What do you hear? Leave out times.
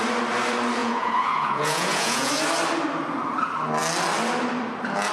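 A car doing donuts: the engine revs up and down in repeated waves as the rear tyres spin and squeal on the pavement.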